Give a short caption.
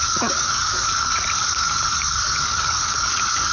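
A steady cicada chorus buzzing at two pitches, one mid and one high, over ducks dabbling their bills in a muddy puddle with soft wet pattering and clicking.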